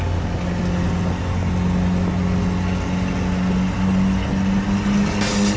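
Toyota pickup's 22R four-cylinder engine heard from inside the cab, running hard under load during an ice race. Its pitch climbs gradually through the second half as the truck accelerates.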